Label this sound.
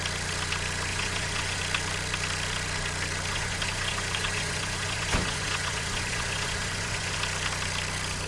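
diesel engine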